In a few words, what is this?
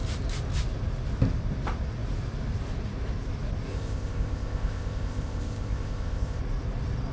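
spray bottle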